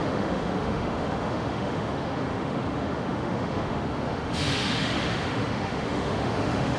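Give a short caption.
Steady low rumbling background noise.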